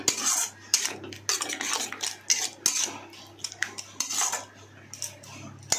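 Flat metal spatula scraping and knocking against a metal kadai in irregular strokes while stirring a thick curd and nut-paste masala, over a faint steady low hum.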